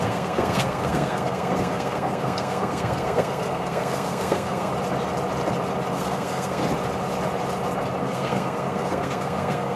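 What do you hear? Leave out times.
Cabin noise of a KiHa 183 series diesel express train under way: a steady engine drone and running rumble, with a few scattered clicks from the wheels and track.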